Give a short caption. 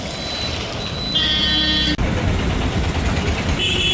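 Road traffic on a flooded street: engines running in a steady low rumble, with short vehicle horn toots heard several times.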